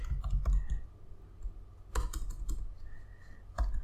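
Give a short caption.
Typing on a computer keyboard.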